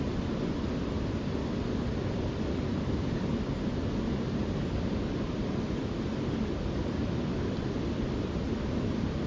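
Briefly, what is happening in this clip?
Mountain stream water rushing past over rocks.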